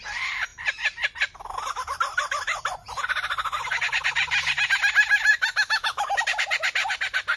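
Lyrebird singing from a perch: a fast, varied stream of repeated notes and clicks. About three seconds in it becomes a louder, denser rapid chatter.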